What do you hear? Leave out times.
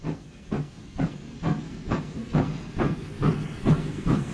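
Small steam tank locomotive working a short train.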